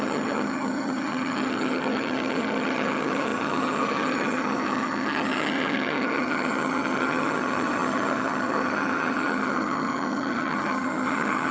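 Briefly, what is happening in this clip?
Radio-controlled scale model wheel loader working: its motors whine, rising and falling in pitch again and again as it drives and lifts its bucket, over a continuous engine-like drone.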